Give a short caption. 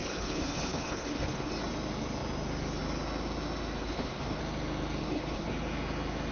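Wood-Mizer LT35 portable band sawmill running steadily on its engine.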